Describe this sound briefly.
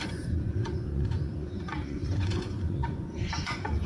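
Scattered light clicks and ticks of a screwdriver working the screws at a car amplifier's RCA input panel, over a low steady hum.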